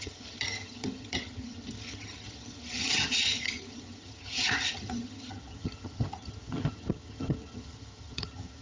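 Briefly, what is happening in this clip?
Knife slicing through brinjal (eggplant) and meeting a bamboo cutting board.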